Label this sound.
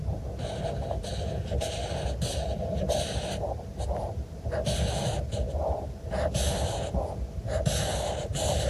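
marker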